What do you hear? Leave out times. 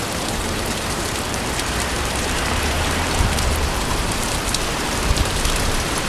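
Steady gentle rain falling, an even hiss with scattered louder drips. A low rumble swells under it a few times.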